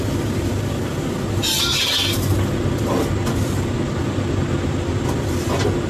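Steady low hum of kitchen background with a gas burner lit under an empty wok. About two seconds in there is a brief clatter of kitchenware being handled, and a couple of light knocks follow later.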